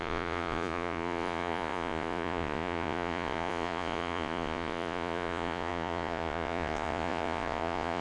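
Class 66 diesel freight locomotive, with an EMD two-stroke V12 engine, running steadily as it approaches slowly through the station.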